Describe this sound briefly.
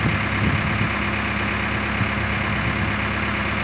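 Diesel engine idling steadily.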